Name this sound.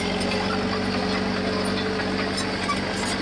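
diesel engine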